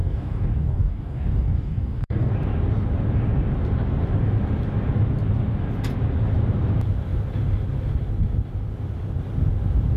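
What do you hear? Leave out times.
Wind buffeting the microphone over the steady low rumble of a ferry under way.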